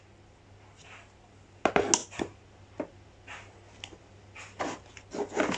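Hands handling a plastic storage box: a few knocks, clicks and rubs as a sealant-coated padding strip is pressed into place inside it. The loudest knocks come about one and a half seconds in, with more near the end.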